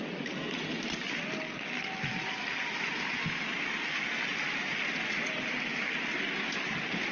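Badminton rackets striking a shuttlecock in a rally: sharp smacks at irregular intervals, a few faint shoe squeaks on the court, over a steady hiss of hall noise.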